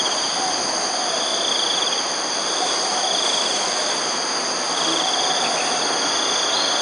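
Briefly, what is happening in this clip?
Insect chorus in waterside vegetation.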